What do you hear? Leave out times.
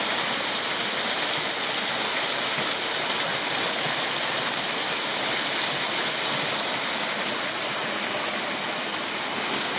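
Mavista Falls, a small waterfall with only a light flow, with water falling and splashing steadily down its rock face.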